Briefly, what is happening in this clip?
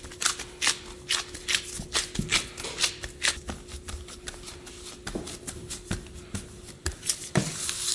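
Gloved hands pressing and gathering crumbly pie-crust dough on a stainless steel worktable, with a metal bench scraper tapping and scraping on the steel.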